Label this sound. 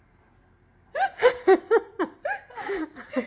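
laughter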